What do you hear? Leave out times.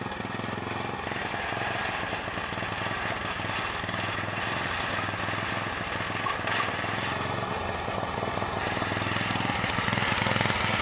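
Riding lawn mower engine, on a mower stripped down into a custom drag racer, running as the mower drives along the road.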